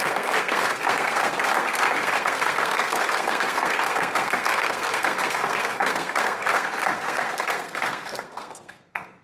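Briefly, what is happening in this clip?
A roomful of people applauding steadily.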